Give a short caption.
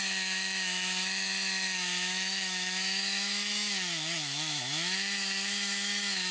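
Two-stroke chainsaw revving to full throttle and cutting wood, its pitch sagging briefly under load several times.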